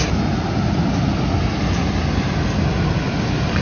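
Steady low outdoor rumble of wind and the distant city, heard from a high rooftop.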